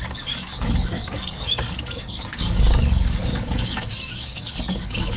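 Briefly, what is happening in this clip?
A mixed flock of caged finches, Gouldian finches among them, chirping and twittering constantly, with flutters of wings as birds fly between perches and a few light knocks.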